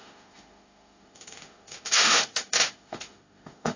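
Sticky tape pulled off the roll with one short, loud rip about two seconds in, followed by a few short sharp clicks of scissors being handled and snipping.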